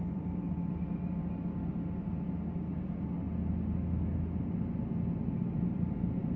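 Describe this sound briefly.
Steady, unbroken low drone of a RO-RO ferry's onboard engines and machinery, heard from aboard the ship, with a constant deep hum.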